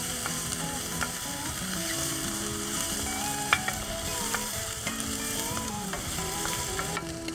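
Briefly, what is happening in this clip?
Diced onions and bacon cubes sizzling in a hot stainless steel frying pan over charcoal, stirred with a wooden spoon that knocks against the pan a few times.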